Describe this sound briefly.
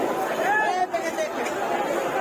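Many voices talking over one another at once: the steady chatter of a dense market crowd.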